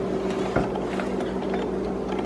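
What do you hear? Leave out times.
Wooden spoon stirring a thick, gooey mixture in a stainless steel saucepan: soft scraping with a few light knocks against the pot.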